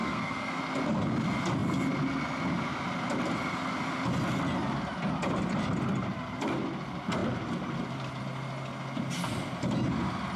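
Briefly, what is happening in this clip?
Front-loading garbage truck running at work.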